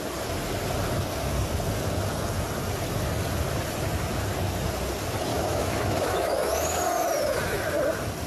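Vehicle engine and body working under load, lurching over a rough, wet dirt track. It gets louder about five and a half seconds in, with a high-pitched squeal that rises and falls for about two seconds.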